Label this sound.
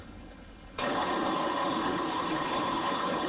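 food processor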